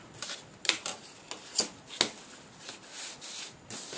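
Plastic set squares being slid over and set down on drawing paper: paper rustling and rubbing, broken by four sharp taps as the squares knock against each other or the board.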